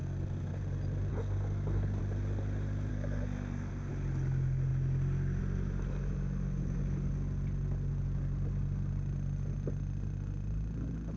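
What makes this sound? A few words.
car engine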